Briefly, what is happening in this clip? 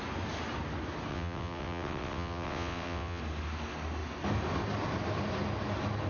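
A long freight train of covered hoppers and tank cars rolling past close by.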